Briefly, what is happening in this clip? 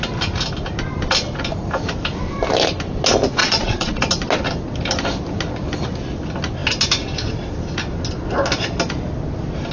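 Hand socket ratchet turning a bolt, its pawl clicking in short runs, with small metal clinks of socket and bolt.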